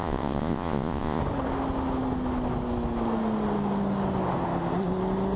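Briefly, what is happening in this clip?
Sport motorcycle engine heard from on board, pulling at high revs and rising and falling in pitch with the throttle through a series of bends. The pitch drops sharply several times as the rider shuts off or changes gear. A steady rushing noise runs underneath.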